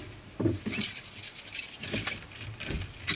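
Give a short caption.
The car's engine cuts off.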